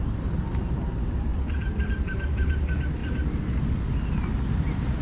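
Outdoor ambience with a steady low wind rumble on the microphone. About one and a half seconds in comes a quick run of short, high chirps, about five a second, lasting about two seconds.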